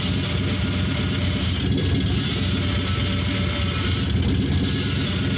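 Car engine running with the clutch pedal held down, making a steady metallic noise from the clutch bell housing. This noise is the sign of the release bearing pressing unevenly on worn or fatigue-broken pressure-plate diaphragm fingers.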